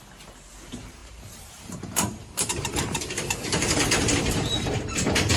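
1970 Express elevator doors and machinery: sharp clicks about two seconds in, then a low mechanical rumble that builds through the second half, with more clicks and a heavy thud near the end as the doors close.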